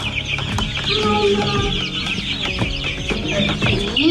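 A flock of young broiler chickens peeping: a dense, continuous chatter of short high chirps, with a few lower calls here and there.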